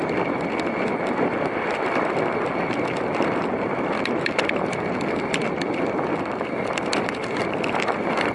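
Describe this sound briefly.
Steady wind rush and road noise picked up by a camera on a moving road bicycle, with scattered small clicks.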